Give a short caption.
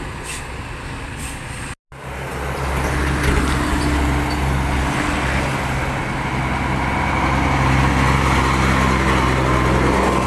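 Heavy multi-axle dump trucks driving past on a road with their diesel engines running. First a HOWO dump truck goes by. After a brief dropout, an orange dump truck approaches and passes close, its deep, steady engine drone growing louder.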